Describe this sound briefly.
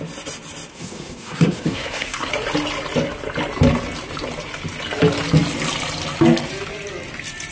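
Kitchen tap running and splashing into a frying pan in a stainless steel sink as the pan is scrubbed and rinsed, with several sharp knocks of the pan against the sink.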